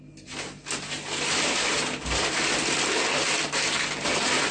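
Dried thyme being handled and crumbled by hand, a dry crackling rustle that starts about half a second in and keeps on, rising and falling.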